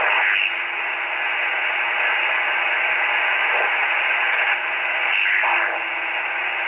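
Icom HF transceiver's receiver tuned across the 40-metre band in LSB: a steady hiss of band noise through its narrow passband, with brief garbled snatches of off-tune single-sideband signals sliding past as the dial turns, a few times.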